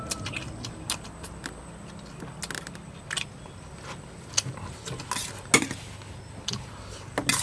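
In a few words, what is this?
rooster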